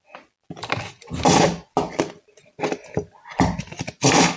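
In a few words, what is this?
glue bottle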